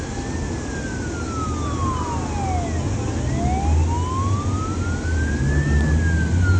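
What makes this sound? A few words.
siren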